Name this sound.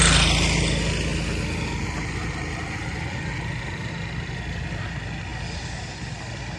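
vehicle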